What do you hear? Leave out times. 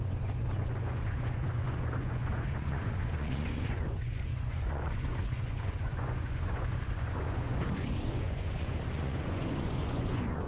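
Sport motorcycle at road speed: heavy, steady wind rumble on the microphone with the bike's engine running under it, swelling now and then.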